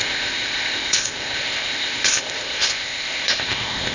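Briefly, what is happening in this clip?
Hand hammer striking thin 0.7 mm stainless steel sheet: a few scattered knocks.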